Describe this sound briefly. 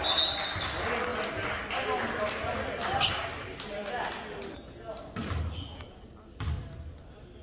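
A volleyball being hit and bouncing on a hardwood gym floor: sharp, echoing smacks scattered through a large hall.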